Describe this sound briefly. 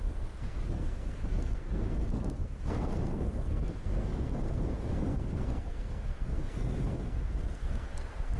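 Strong wind, about 30–40 mph, buffeting the camera microphone: a loud, continuous rumble that rises and falls with the gusts.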